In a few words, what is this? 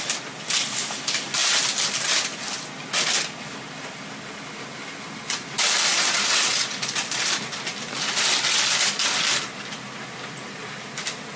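plastic bag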